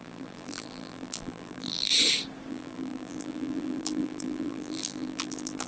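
Scattered faint computer mouse clicks and keystrokes as values are typed into a software form. About one and a half seconds in there is one loud sniff or breath, and a low steady hum runs underneath.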